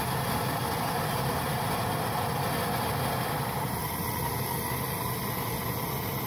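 Handheld propane torch burning with a steady, loud hiss-roar as its flame heats a rust-seized nut on a car's steering tie rod to free it. The sound stops abruptly near the end.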